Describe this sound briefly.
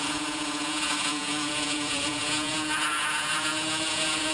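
TBS Discovery quadcopter's brushless motors and propellers in flight, a steady buzzing drone whose pitch wavers slightly as the throttle changes, heard through the onboard camera's microphone.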